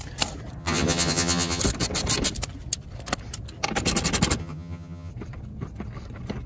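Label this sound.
ratchet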